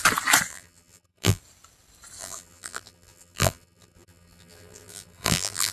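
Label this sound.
chopping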